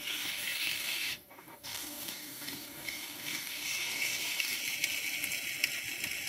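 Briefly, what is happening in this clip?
Metal kidney scraping over the clay bottom of a jar turning on a pottery wheel, compressing and polishing the base.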